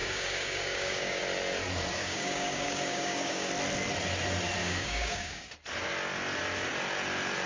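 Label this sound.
power tool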